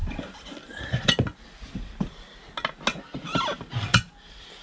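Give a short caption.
A string of irregular sharp metallic clinks and knocks: hand tools striking and scraping the steel rim of a small tractor wheel while its tyre is worked on.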